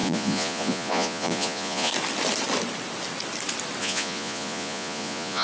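Plastic candy wrapper crinkling in short scattered crackles as the bag is handled, with one louder, brief sound near the end.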